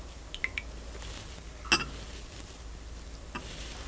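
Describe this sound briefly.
Metal spoon clinking against a glass jar and a drinking glass as honey is scooped out and stirred in.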